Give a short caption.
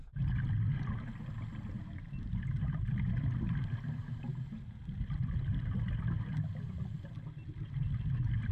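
Underwater sound picked up by a camera in its housing.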